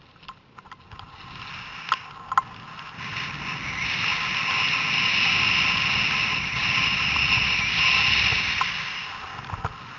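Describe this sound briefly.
Skis sliding and scraping on packed snow with wind rushing over a helmet-mounted camera's microphone, punctuated by scattered clicks and knocks.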